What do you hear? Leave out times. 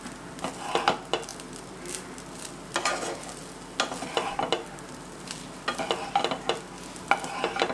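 Spatula stirring and tossing fried rice in a frying pan.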